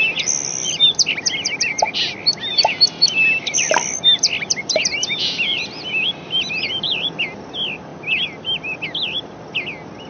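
A chorus of several songbirds chirping and twittering, many short rapid calls overlapping, growing a little sparser and quieter near the end.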